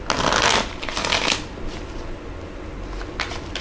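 A deck of cards being shuffled by hand: two strong riffling rushes in the first second and a half, then a few lighter flicks of cards near the end.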